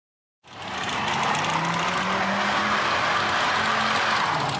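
A car doing a burnout: the engine is held at high revs while its tyres squeal and smoke. The sound cuts in abruptly just over half a second in and holds steady.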